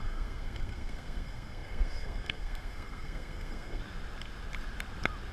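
Floodwater sloshing close to the microphone as someone wades through a flooded street, over a steady low rumble of wind on the microphone, with a few faint clicks.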